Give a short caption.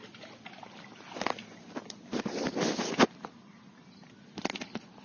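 Irregular bursts of sloshing and splashing.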